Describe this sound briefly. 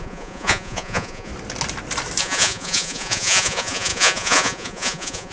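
Trading cards being handled and slid against one another.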